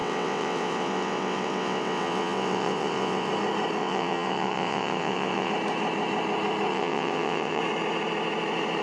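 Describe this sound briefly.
Simulated truck diesel engine sound from the RC MAN truck's sound module, running steadily at idle.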